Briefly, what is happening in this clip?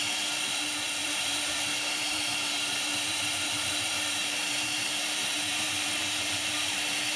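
CNC router spindle running at speed with a V-bit carving into an MDF board: a steady whine with the rasp of the bit cutting.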